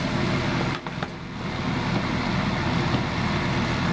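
Patton HF-50 electric fan heater's fan running steadily. A click about a second in as the control knob is turned from fan to low heat; the sound drops briefly, then builds back up.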